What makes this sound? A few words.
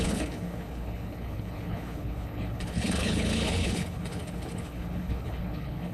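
sewing machine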